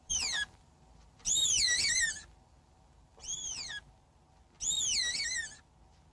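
Spotted deer fawn bleating: four high, wavering cries, the first short and falling, the others longer and rising and falling in pitch, stopping after about six seconds.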